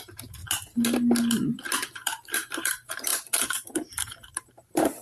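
Plastic toy garbage truck being worked by hand: a quick, uneven run of clicks and clatter as the lift arm and a small plastic toy bin knock and rattle, with a brief low hum about half a second in.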